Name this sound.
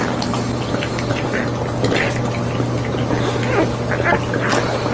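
puppy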